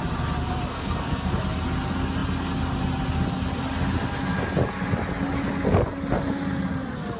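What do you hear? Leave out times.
A truck-pull vehicle's engine running loudly and steadily at high power, its pitch holding level.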